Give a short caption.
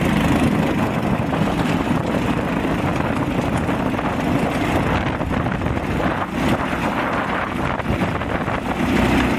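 Go-kart's small gasoline engine, fitted with a torque converter drive, running steadily under way. The engine note swells and eases a little as it drives along.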